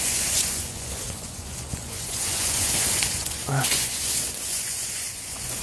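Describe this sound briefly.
Tall grass and reeds rustling and brushing against the camera as someone pushes through the vegetation.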